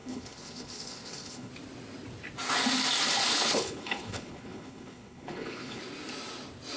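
Bathroom sink tap running for about a second, the loudest sound, as the straight razor is rinsed. Before it, faint scraping of the razor against lathered stubble.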